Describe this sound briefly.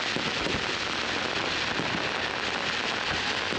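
Fireworks going off in a dense, continuous barrage of crackles and pops.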